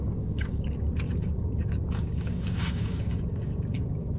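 A person chewing a mouthful of spicy rice cakes close to the microphone, with soft mouth sounds and a few faint clicks, over a steady low rumble.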